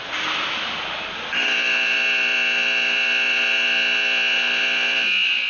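Ice rink game horn sounding one long steady blast, starting about one and a half seconds in and lasting about four seconds, signalling a stoppage such as the end of a period.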